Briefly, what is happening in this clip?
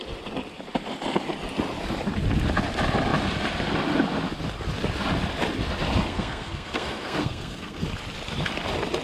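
Specialized Enduro Comp full-suspension mountain bike descending a wet, muddy trail: wind rushing over the microphone and tyres rolling through mud, with many sharp clicks and knocks from the bike over bumps.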